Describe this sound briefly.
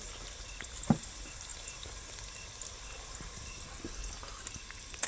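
Sliced onions sizzling steadily in hot cooking oil in a pot.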